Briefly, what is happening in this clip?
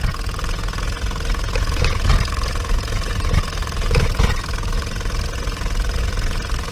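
Mamod model steam traction engine running and driving along, heard close up from on board: a steady mechanical chugging and rattle from its small single oscillating-cylinder engine and gearing.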